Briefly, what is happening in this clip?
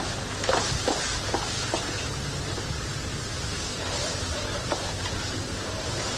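Steady hiss and low hum of an old television soundtrack.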